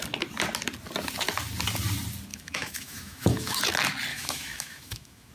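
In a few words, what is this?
plastic bag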